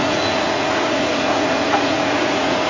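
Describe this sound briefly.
A steady hum of a few held tones, with a couple of faint soft knocks as the cake layer is handled.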